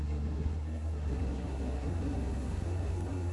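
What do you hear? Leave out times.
All-terrain vehicle's engine running steadily under way, with a deep, even hum.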